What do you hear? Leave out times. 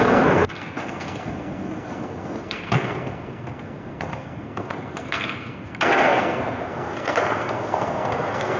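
Skateboard wheels rolling loudly over concrete, with sharp clacks and knocks of the board hitting the ground at several points.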